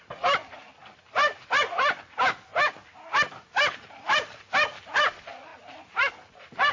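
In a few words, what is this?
dog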